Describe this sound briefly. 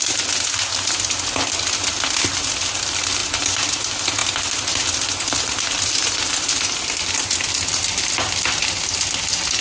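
Buckwheat cutlets frying in sunflower oil in an uncovered pan: a steady sizzle full of small crackles and pops.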